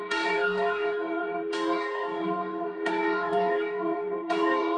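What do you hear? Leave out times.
A ring of eight church bells, tenor 22 cwt in E flat, rung full circle in change ringing, heard from inside the bell chamber: a continuous, even stream of loud strikes over a sustained low hum, with the bell nearest the microphone the loudest.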